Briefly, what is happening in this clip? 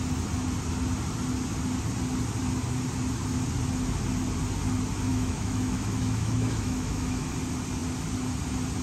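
Interior running noise of a Siemens LRV4 light-rail car in a subway tunnel: a steady low rumble of the car on the rails, with a low hum that pulses evenly throughout.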